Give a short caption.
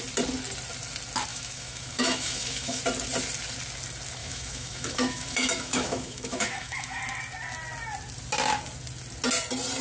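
Slotted metal spatula scraping and clacking against a stainless steel frying pan as fried tofu cubes are lifted out of hot oil.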